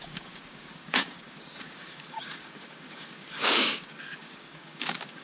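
Plastic recovery traction boards being shoved and knocked into packed snow under a stuck pickup's rear tire: a few short scrapes and crunches, the loudest a brief scraping crunch about three and a half seconds in. Faint high whining from dogs runs underneath.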